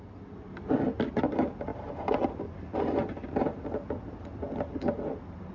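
Irregular knocks, scrapes and rustles, as from objects being handled, over a steady low hum. They come in clusters from about half a second in until shortly before the end.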